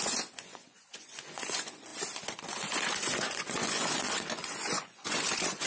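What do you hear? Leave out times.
Crumpled paper wrapping rustling and crinkling as hands unwrap a potted plant.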